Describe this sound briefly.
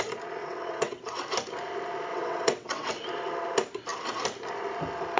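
Western Electric 500 rotary telephone being dialed.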